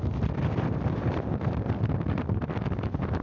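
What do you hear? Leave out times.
Strong wind buffeting the camera's microphone: a loud, continuous low rumble with rapid, irregular gusting.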